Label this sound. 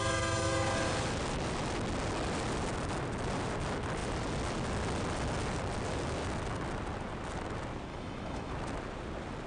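train horn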